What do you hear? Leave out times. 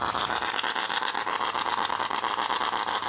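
Loudspeaker driven by a 4440 IC amplifier giving out a loud, steady mains hum with a coarse buzz over it, the buzz changing in strength now and then. The repairer traces the hum to a broken solder joint at a capacitor on the board.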